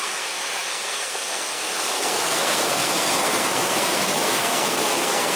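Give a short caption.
Sea waves breaking on a beach.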